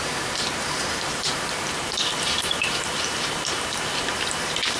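A few light drips and small splashes of water from cured salmon roe being worked by hand and drained in a plastic colander, the loudest drip near the end.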